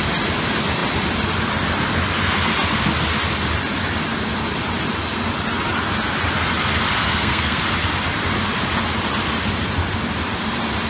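Freight train of ethanol tank cars rolling past close by: a steady, loud rumble and rattle of steel wheels on the rails.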